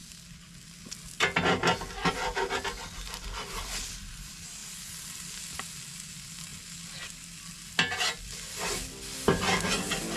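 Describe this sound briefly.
Food sizzling steadily on a Blackstone flat-top griddle, with short bursts of scraping and stirring on the cooktop several times.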